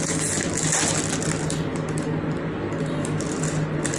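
Plastic snack wrapper being handled and opened, crinkling and crackling, with a sharp crackle about a second in and quieter rustling after.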